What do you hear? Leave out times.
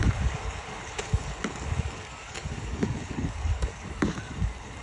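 Steel kitchen tongs clicking against a plate and a cast-iron pan as fried chicken pieces are set into gravy.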